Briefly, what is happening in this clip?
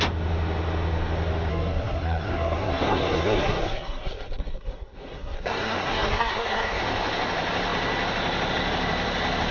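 A skid steer's diesel engine runs steadily while it takes the weight of a lift axle hung on chains under a truck frame.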